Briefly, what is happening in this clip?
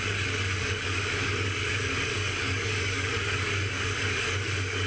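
Van's RV-9A's piston engine and propeller running steadily in flight: a deep hum under a constant rush of air.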